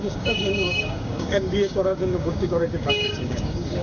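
A man speaking in Bengali, close to the microphone, over street traffic noise. Short high-pitched vehicle-horn toots sound twice: about half a second in and again about three seconds in.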